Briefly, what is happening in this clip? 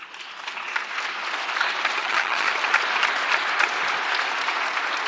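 Audience applauding.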